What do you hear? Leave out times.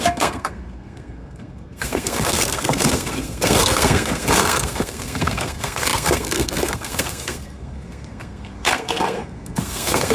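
Hands rummaging through a wheelie bin full of recycling: cardboard and plastic rustling, with cans and bottles clinking and knocking together in bursts between quieter pauses.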